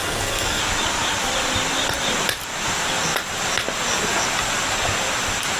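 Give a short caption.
Machete chopping into a stick of wood.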